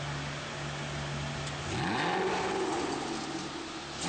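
Aston Martin DB9 Volante's 5.9-litre V12 idling steadily, then revved: a sharp rise and fall in pitch about two seconds in, and a second quick rev near the end.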